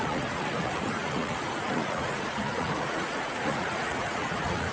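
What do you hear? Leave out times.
Floodwater rushing down a narrow street as a loud, steady wash of water noise.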